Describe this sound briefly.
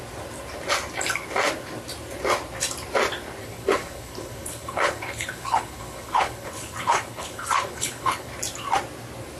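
Cherry tomatoes being chewed close to the microphone.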